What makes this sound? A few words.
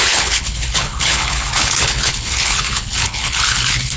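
paper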